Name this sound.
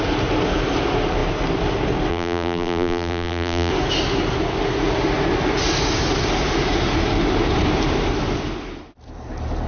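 diesel locomotive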